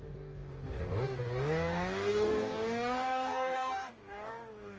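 Snowmobile engine revving hard: its pitch climbs steeply over about a second and holds high. After about four seconds it drops off suddenly and runs on lower and wavering.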